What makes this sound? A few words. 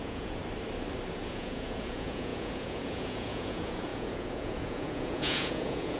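train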